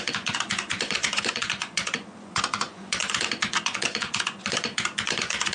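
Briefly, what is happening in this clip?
Typing a sentence on an ASUS ROG Falchion NX 65% mechanical keyboard with ROG NX Brown tactile switches.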